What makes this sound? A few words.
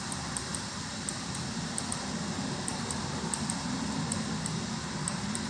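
computer mouse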